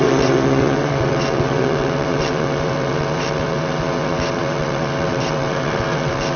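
String quartet sustaining a quiet final chord that fades: the upper notes die away about a second in, leaving the lower notes held softly.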